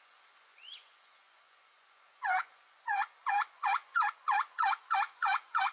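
Turkey yelping: a run of about eleven evenly spaced yelps, about three a second, growing louder. A short rising chirp from a small bird comes about half a second in, before the yelps.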